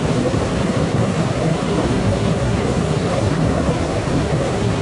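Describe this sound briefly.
Stream water rushing steadily over rocks and a small waterfall into a pool, a constant even rush with no let-up.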